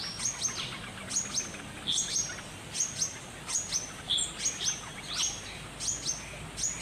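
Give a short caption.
Stripe-throated bulbul singing.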